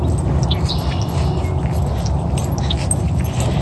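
Steady low rumble of wind and handling noise on a hand-held phone microphone during a walk on grass, with faint scattered clicks.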